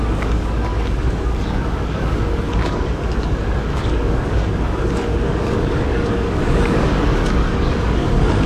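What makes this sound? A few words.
traffic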